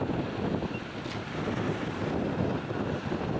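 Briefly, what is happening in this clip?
Strong, gusty wind buffeting the microphone, with choppy water washing against a rocky shore underneath.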